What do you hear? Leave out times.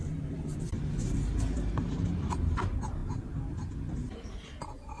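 Steel rebar being handled and set down on a steel worktop.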